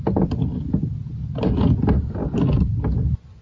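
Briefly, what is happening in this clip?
Hand-crank can opener cutting around the lid of a metal can.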